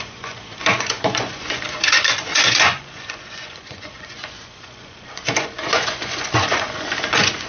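Clicks and light clatter of hands handling a small ring amplifier box and the cords around it: a few knocks, a quick cluster a little under two seconds in, then more scattered knocks near the end.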